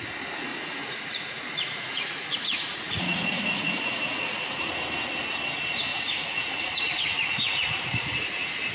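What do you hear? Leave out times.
Forest ambience.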